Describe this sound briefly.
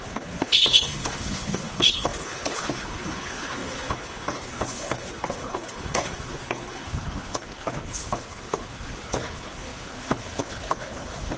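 Meat cleaver chopping goat head meat and bone on a wooden chopping block.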